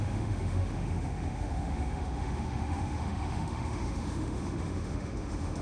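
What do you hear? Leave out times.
Sports cars rolling slowly past at low speed, engines running low and steady.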